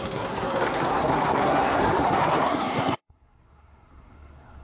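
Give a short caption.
Gauge one live-steam GWR tank engine running on its track, the clatter of its wheels and its exhaust growing louder as it draws close.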